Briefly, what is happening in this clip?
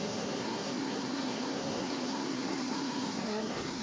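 2016 Detroit Diesel DD15 inline-six diesel engine running on a test run out of the truck.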